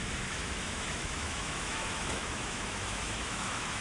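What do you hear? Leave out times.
Steady wash of rain and passing traffic on wet city streets.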